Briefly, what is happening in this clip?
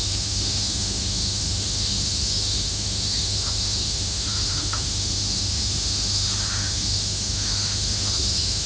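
Cicadas droning steadily in a high, slightly pulsing chorus over a low background hum.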